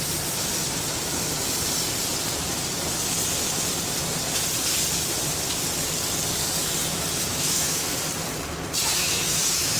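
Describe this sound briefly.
Beef steak sizzling in a hot cast-iron grill pan, a steady hiss with fine crackling.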